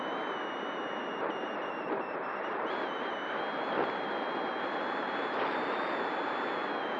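Electric motor and propeller of an RC glider whining at a steady high pitch over a rush of wind noise, as heard from a camera on board the plane. The whine steps up slightly about two and a half seconds in and sags a little near the end.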